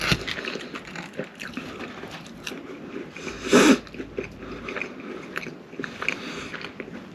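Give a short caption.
Close-up chewing and biting of a double Big Mac and a chicken nugget: soft, irregular wet mouth clicks and crunches.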